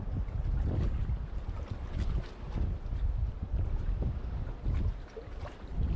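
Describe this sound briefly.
Wind buffeting an outdoor camera microphone: a heavy low rumble that swells and dips throughout.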